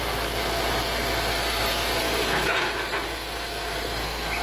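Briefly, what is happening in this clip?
Hitachi excavator's diesel engine running steadily as it works.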